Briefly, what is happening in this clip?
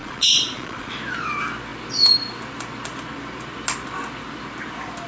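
Goffin's cockatoo giving a string of short squeaks and whistles.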